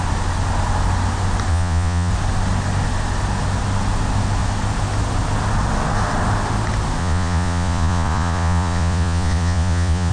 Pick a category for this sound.
Soundscapes > Nature